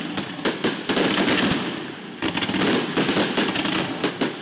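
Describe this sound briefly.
A continuous barrage of aerial firework bursts, loud and close.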